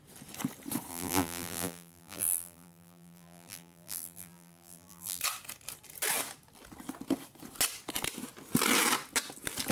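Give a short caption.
Cardboard box being handled and sealed with packing tape: the tape rips off its roll in scratchy bursts, mixed with cardboard scraping and rustling.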